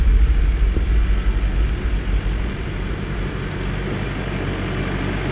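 A deep, steady rumble that eases off about halfway through.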